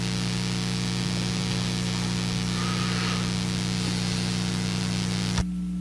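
Dead air on a broadcast audio feed: steady hiss with a low electrical hum. About five seconds in, a click cuts the hiss off and the hum carries on alone.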